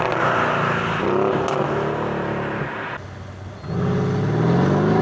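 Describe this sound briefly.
Mercedes-AMG GLE 63's 5.5-litre biturbo V8 accelerating hard, its pitch rising again and again through the gears in a run of short clips, with sharp cracks in between.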